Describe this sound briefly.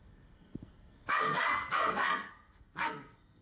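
Maltese puppy barking in short, sharp barks.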